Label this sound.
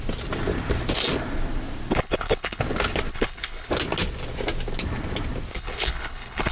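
clear stamp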